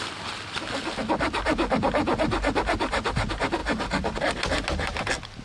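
A small blade sawing into a dry wooden branch: a quick, even run of rasping strokes, about ten a second, that stops about five seconds in.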